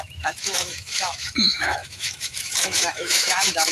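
Rustling and scraping in dry leaves and vines along a chain-link fence while a snapping turtle is worked free, under quiet talking.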